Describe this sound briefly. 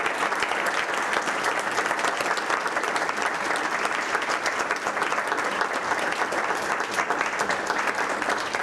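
Audience applauding: many hands clapping in a steady, dense patter that holds throughout.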